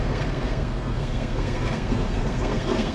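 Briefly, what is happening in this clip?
A BNSF freight train rolling past, with the steady noise of its cars' wheels on the rails.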